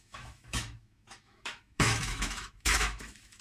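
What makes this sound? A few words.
dough handling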